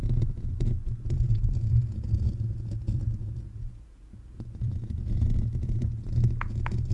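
Fingers scratching and rubbing directly on a Blue Yeti condenser microphone's metal grille, heard as a dense low rumble with faint scratchy clicks. The rubbing eases briefly about halfway through, and a few sharper clicks come near the end.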